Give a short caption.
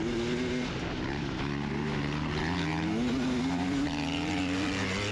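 Two-stroke dirt bike engine racing hard on a dirt trail.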